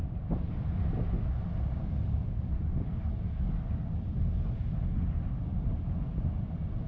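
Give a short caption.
Wind buffeting the microphone, with low surf washing onto the sand.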